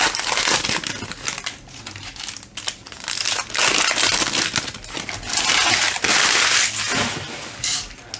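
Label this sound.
foil wrapper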